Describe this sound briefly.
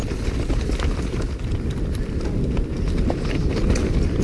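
Mountain bike riding fast down a rocky trail, heard through a helmet camera's microphone.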